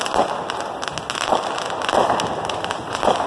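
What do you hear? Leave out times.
Fireworks going off: about seven sharp bangs at uneven intervals.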